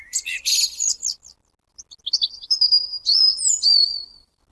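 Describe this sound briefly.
A songbird singing a varied run of quick chirps and warbled phrases.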